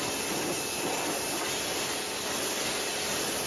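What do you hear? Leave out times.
Pressure washer jet spraying water onto a dirt bike, a loud steady hiss with uneven spattering as the water hits the plastics.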